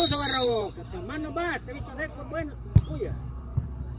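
A short, loud referee's whistle blast over a shout at the start, then scattered voices of onlookers. About three seconds in comes a single sharp thud as the beach soccer ball is kicked.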